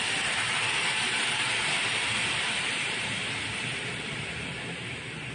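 Water poured into a hot pan of frying spice masala, hissing and sizzling loudly as it hits the hot oil, then slowly dying down over the next few seconds.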